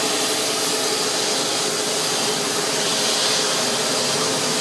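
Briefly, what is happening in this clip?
Rolls-Royce Trent XWB turbofans of a taxiing Airbus A350-900.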